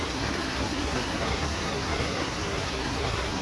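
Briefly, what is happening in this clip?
Mountain stream (nala) swollen by heavy rain, rushing steadily.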